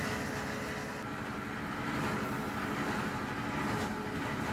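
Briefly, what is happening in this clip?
Heavy machinery or a large motor running steadily with a constant hum.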